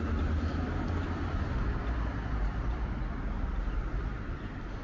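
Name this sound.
street ambience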